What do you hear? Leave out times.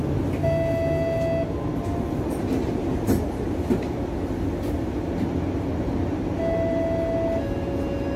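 Interior of a Bombardier Flexity Outlook low-floor streetcar running, a steady low rumble of the car on the rails.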